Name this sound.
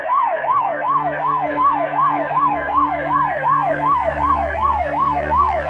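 police siren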